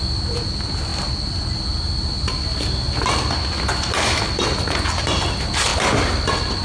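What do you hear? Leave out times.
Badminton rackets striking a shuttlecock in a rally.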